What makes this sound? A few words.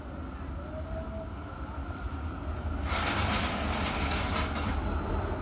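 tram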